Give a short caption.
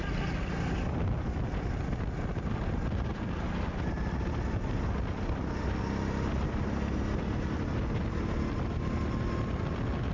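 Go-kart engine running hard through a lap, its pitch dropping into corners and climbing again as the kart accelerates, with wind noise on the kart's microphone.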